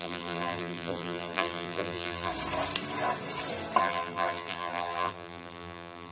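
Chopped pieces, a bay leaf and whole spices sizzling in hot oil in a nonstick pot, with a spatula stirring and scraping through them in short clicks. The sizzling and stirring drop quieter about five and a half seconds in.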